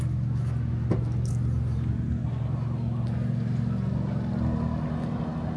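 A motor vehicle's engine running steadily as a low, even hum, with a few faint ticks over it.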